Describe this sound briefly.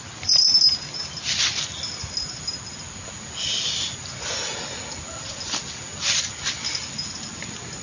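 Steady high-pitched chirring of insects at a single pitch, with a few short rustles and knocks as a freshly caught fish is handled and taken off the hook.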